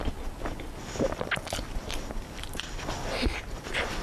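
Flaky baked pastry being torn apart by hand and bitten into: a run of crisp crackles and small crunches, with chewing and one louder knock past the middle.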